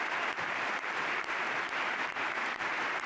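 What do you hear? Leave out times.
A large audience applauding steadily, the dense clapping of many hands holding at an even level throughout a long standing ovation.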